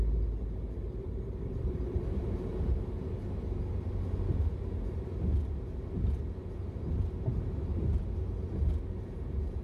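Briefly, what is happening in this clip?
Car driving on the road.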